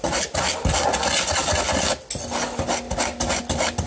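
Spatula scraping and stirring a powdered drink-bomb mix of sugar, citric acid and baking soda around a bowl, in quick irregular strokes.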